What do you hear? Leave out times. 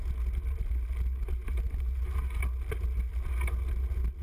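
Steady low rumble of wind and vibration on a handlebar-mounted camera as a cyclocross bike rides over rough grass and dirt, with many small knocks and rattles from the bumps.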